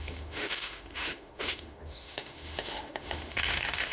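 Gritty succulent potting mix poured from a plastic scoop into a pot, in a few short, irregular rattling pours with small clicks between them.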